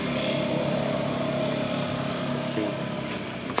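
A steady engine hum that swells and then eases off, like a motor vehicle passing, with a single sharp click near the end.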